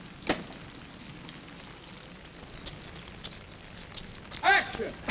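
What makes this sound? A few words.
voices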